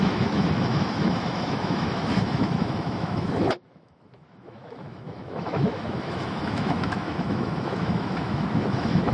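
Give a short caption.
Wind buffeting the microphone over waves slapping against a small open boat at sea.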